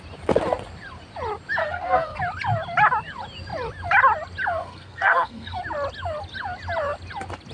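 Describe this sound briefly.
Grey francolins (grey partridges) calling: a steady run of short, falling, chattering notes.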